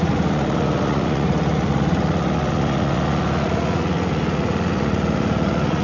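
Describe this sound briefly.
Briggs & Stratton engine of a Craftsman LT2000 lawn tractor running steadily.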